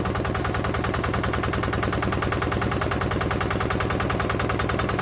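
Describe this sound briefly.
Road roller's engine running steadily as the steel drum creeps forward over water balloons.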